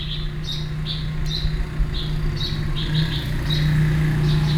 旭海路62號, Pingtung County - Bird and Traffic sound
In front of the small temple, birds sound, Traffic sound
Pingtung County, Taiwan, 2 April, 12:16